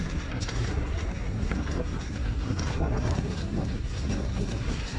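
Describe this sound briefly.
Mountain bike riding fast down a dirt singletrack: a steady wind rumble on the microphone, with tyre noise and a running clatter of knocks and rattles from the bike over rough ground.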